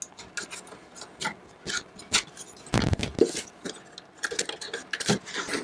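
Hard drive trays being unlatched and slid out of a QNAP TS-453Be NAS's drive bays: a string of small clicks and scraping slides, with a louder knock about halfway through.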